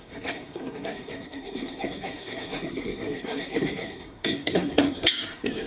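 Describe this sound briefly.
Table knife sawing back and forth across a rock on a plate, a steady rasping scrape.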